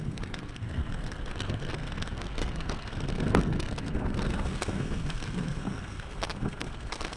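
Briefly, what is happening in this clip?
Wind buffeting the microphone while a mountain bike rattles down a wet, stony track, its tyres crunching over rocks and mud. The ride is full of sharp knocks from the bike jolting over stones.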